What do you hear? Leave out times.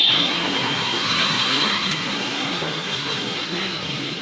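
Steady street traffic noise.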